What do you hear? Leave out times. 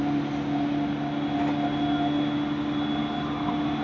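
Interior running sound of a JR East E231-1000 series commuter train under way: a steady electric traction hum with rolling wheel and rail noise.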